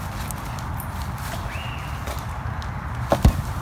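A thrown rubber ball comes down and hits the lawn with a single sharp thud about three and a half seconds in, over a quiet outdoor background.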